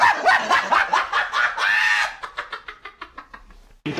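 A string of short, high-pitched vocal bursts in quick succession, coming faster and fading away over the last second and a half.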